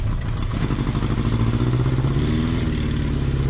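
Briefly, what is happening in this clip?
Honda CB750F air-cooled inline-four motorcycle engine fed by freshly cleaned Keihin FCR carburetors.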